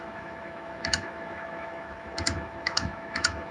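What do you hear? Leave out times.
Computer mouse buttons clicking, faint and at an irregular pace, some clicks in quick pairs, over a low steady electrical hum.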